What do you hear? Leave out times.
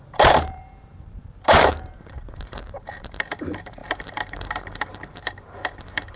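Airsoft rifle firing single shots.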